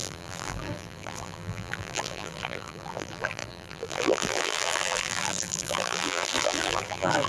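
A hooked carp thrashing and splashing in shallow water at the bank as it is brought in. After a quiet start, a burst of splashing and rustling grass begins about halfway through, and a short voice is heard near the end.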